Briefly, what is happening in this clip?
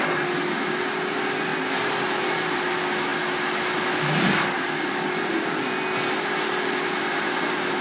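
Carpet steam-cleaning extractor's vacuum running steadily through the wand as it is pulled across carpet: an even hiss with a steady hum.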